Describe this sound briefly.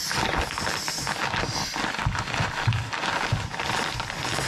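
Air hissing out of a Klymit V Seat inflatable seat cushion as it is deflated, with crinkling and rustling of its cloth-covered vinyl as it is handled.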